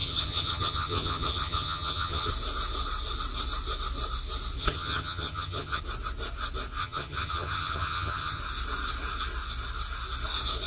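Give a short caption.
Fingertips rubbing gold gilding flakes onto card stock: a faint, steady papery rubbing.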